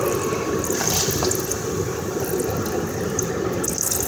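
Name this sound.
water on hot metal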